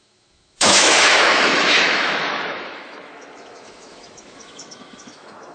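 A single rifle shot, sudden and loud, about half a second in, its echo rolling away through the wooded hillside for about two seconds.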